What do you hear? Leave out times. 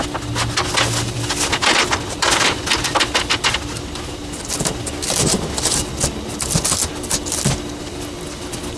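A machete prying and cutting at a thin plywood ceiling sheet.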